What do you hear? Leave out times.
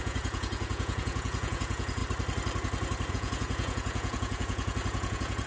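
A Woodland Mills HM126 sawmill's 14-horsepower gas engine is pull-started by hand from cold.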